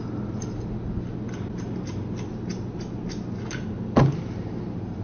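Small sharp metal clicks of an AK magazine's steel base plate working in the slot of a flathead screw as it turns the screw loose, with one duller knock near the end.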